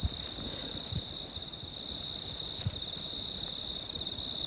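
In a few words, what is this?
cricket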